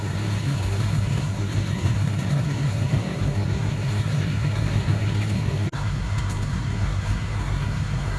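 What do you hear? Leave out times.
SAME Frutteto 60 tractor's diesel engine running steadily while it drives a rear-mounted flail mower through the plants.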